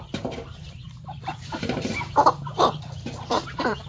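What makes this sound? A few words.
chicken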